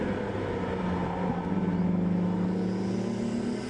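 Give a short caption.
Turbocharged Nissan RB20DET straight-six in an R32 Skyline, through its twin blast-pipe exhaust under hard acceleration on track.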